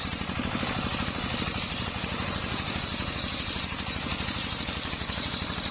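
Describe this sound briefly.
Homemade belt-driven circular sawmill ripping a coconut palm log, with its drive engine running steadily under load and the blade cutting.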